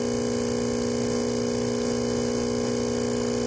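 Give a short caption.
Steady electrical hum made of several constant tones, the strongest low and mid-pitched, with no change in level.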